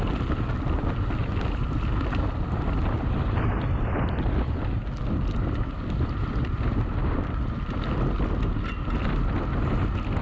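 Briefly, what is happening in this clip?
Loud, steady wind rush on the microphone of a camera riding along on a mountain bike at race speed, over the low rumble of the tyres on the track, with a few sharp knocks.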